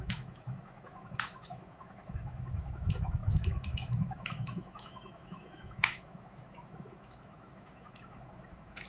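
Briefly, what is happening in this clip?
Scattered light clicks and ticks of a small screwdriver working the screws of a spinning reel's metal body.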